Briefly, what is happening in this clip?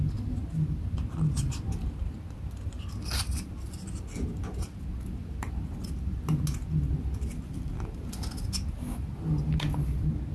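Light, scattered clicks and taps of thin laser-cut wooden puzzle pieces being handled and pressed together, with a few sharper clicks spread through, over a low steady room hum.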